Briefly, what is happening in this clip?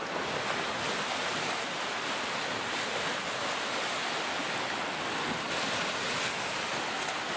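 Small ocean waves breaking and washing up a sandy beach: a steady rush of surf that swells and eases slightly.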